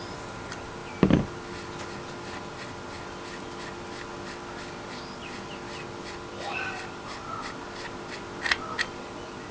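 Hand-handling of a vintage Stanley electric drill on a workbench while its chuck is unscrewed from the threaded spindle. There is a single knock about a second in, then a run of faint light ticks. A brief squeaky scrape comes around two-thirds of the way through, and two sharp metallic clicks follow near the end.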